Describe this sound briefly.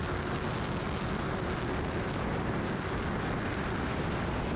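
Kawasaki Ninja ZX-10R's inline-four engine accelerating.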